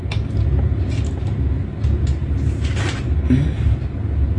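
A few faint clicks and knocks from handling the receiver and its power plug being plugged in, over a steady low hum.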